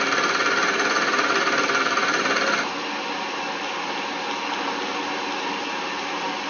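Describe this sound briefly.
1950s pillar drill running steadily under power, a continuous motor and spindle hum with several steady tones, running quietly on its freshly replaced bearings.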